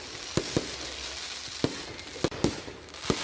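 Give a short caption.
Aerial fireworks display.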